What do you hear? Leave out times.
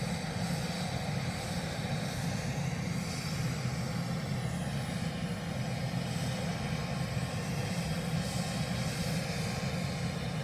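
Boeing 717 jet airliner's twin rear-mounted Rolls-Royce BR715 turbofans running steadily as it taxis and turns onto the runway.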